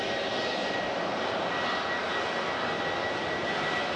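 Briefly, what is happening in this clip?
Boeing 737-800's CFM56 turbofan engines running at high power for takeoff on a rain-soaked runway.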